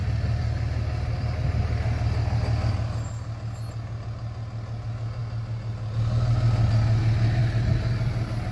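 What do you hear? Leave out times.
Ram 3500 tow truck's engine idling, a steady low hum.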